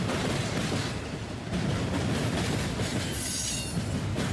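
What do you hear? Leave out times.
Intermodal freight train cars rolling across a railroad diamond, the wheels clacking and banging over the crossing in a repeating pattern that swells and dips as car after car passes.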